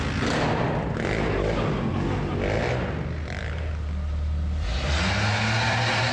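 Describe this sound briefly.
Off-road vehicle engines running at low revs with a steady low hum.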